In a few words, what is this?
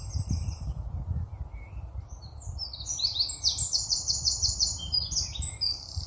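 songbird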